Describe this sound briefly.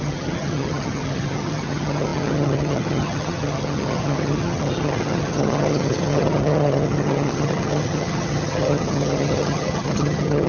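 Jet engines of a distant twin-engine Delta airliner climbing out after takeoff: a steady, low rumble.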